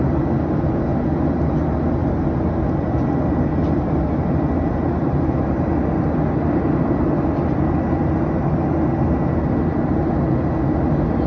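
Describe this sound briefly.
Steady cabin noise of a Boeing 737-900ER in its climb, heard from a window seat: the CFM56-7B turbofans running evenly under climb power, with a thin steady high whine above the low noise.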